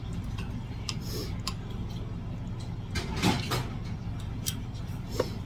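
Metal spoon and chopsticks clinking and scraping against a stainless steel bowl as rice is mixed. There are scattered clicks and a longer scrape about three and a half seconds in, over a steady low hum.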